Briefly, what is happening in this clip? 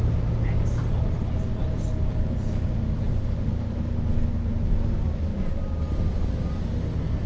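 Bus engine running steadily as the bus drives along, heard from inside the passenger cabin.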